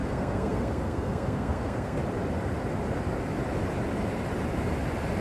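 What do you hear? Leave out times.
Ocean surf washing steadily against the rock shelf, with wind rumbling on the microphone.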